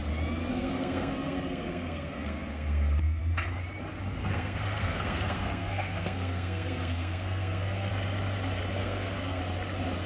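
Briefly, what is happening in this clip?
Diesel engine of heavy earthmoving equipment working under load, its revs rising and falling, with a few sharp knocks.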